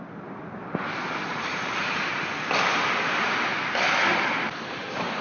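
Ice hockey skates carving and scraping on the rink ice, a hiss that swells sharply about two and a half and three and a half seconds in, with a light click about half a second in.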